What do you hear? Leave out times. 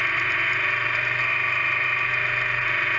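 Top Alcohol Dragster engine idling loudly and steadily, heard close up from a camera mounted on the car, its low note swelling and easing a few times.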